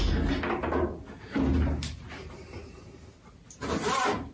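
Harvest Right home freeze dryer door being unlatched by its handle and swung open, with a sharp clunk at the start and another knock a second or two later. Near the end comes a short scrape as a metal tray is pulled on its shelf.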